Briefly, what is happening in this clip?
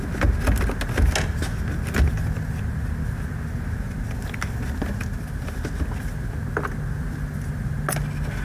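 Metallic clinks, clicks and knocks of hand tools and clamps being worked at a car battery's terminals.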